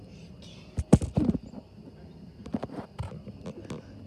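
Knocks and bumps from someone climbing a playground rock wall with a phone in hand: a loud cluster of knocks about a second in, then a few lighter taps near the end.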